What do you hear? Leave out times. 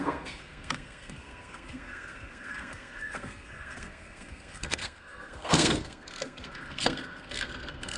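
Metal knocks and clicks as a lathe's cross slide is fitted back onto the carriage.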